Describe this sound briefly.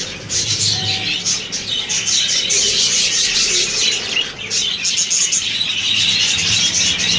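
Budgerigars chattering in a dense, continuous high warble, with wing flapping during a scuffle on a perch.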